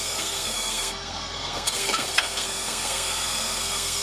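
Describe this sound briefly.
Firewood processor's chainsaw bar cutting through logs over the steady running of the machine's engine.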